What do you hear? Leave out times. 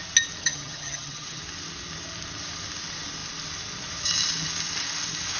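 Buttered bread slices frying in a nonstick pan.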